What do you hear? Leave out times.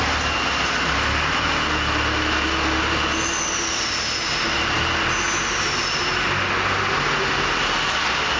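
Steady machinery noise in a factory workshop: an even hiss.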